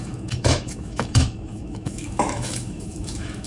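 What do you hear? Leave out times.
Garlic being peeled and cut with a knife on a wooden cutting board.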